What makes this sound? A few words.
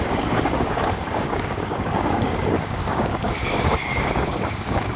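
motorcycle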